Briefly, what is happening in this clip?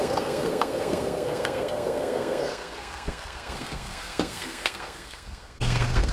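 Sweet and sour pork being stir-fried in a wok: the sauce sizzles steadily while a metal ladle scrapes and clacks against the wok.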